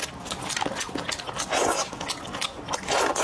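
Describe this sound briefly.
Close-up eating sounds: a man chewing and biting steamed chicken in chili sauce, wet mouth and lip smacks mixed with irregular crackly clicks as the meat is pulled apart by gloved hands over crinkling aluminium foil.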